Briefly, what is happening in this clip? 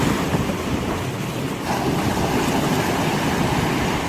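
Sea waves at high tide breaking against and washing around large rocks: a continuous rush of surf and foam that swells as each wave comes in.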